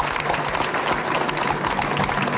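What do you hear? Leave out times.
Audience applauding.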